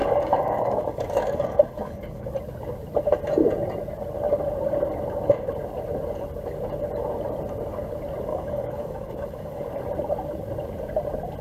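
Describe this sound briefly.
Underwater pool ambience picked up by a submerged camera.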